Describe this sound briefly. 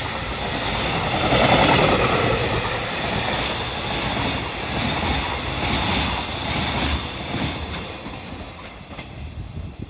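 A JR Freight EF210 electric locomotive hauling a long container freight train runs through the station at speed, close by: a loud rush and rumble of steel wheels on rail with a clickety-clack over the rail joints.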